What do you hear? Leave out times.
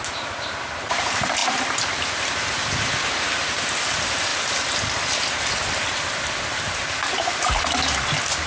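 Water poured from a metal pot in a thin steady stream into a plastic basin of crickets, washing them.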